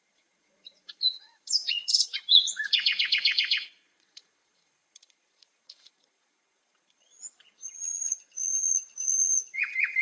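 White-eared bulbul calling in two bursts. About one and a half seconds in comes a run of quick chirps. From about seven and a half seconds in come repeated clear whistled notes, then a fast chattering run that ends suddenly.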